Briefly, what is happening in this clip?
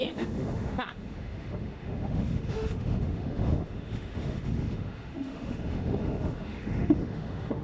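Freight train of autorack cars rolling past at close range: a continuous rumble of steel wheels on rail, with rattling from the cars and scattered clanks and clicks.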